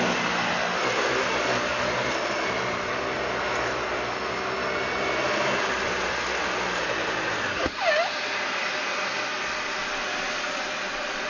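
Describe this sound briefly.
Dyson Ball Animal upright vacuum cleaner running over carpet: a steady motor whine with rushing suction.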